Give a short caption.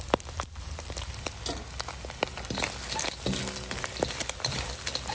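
Small dried fish and garlic sizzling in hot oil in a metal wok, with a metal spatula scraping and clicking against the pan as it stirs.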